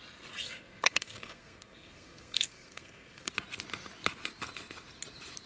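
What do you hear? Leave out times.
Ribeye steak crackling and sizzling on a metal pan over a twig-stove fire, with irregular sharp clicks and scrapes of a knife and fork against the pan as the meat is cut.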